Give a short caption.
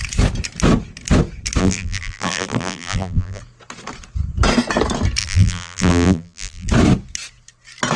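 Spray-painting work at a canvas.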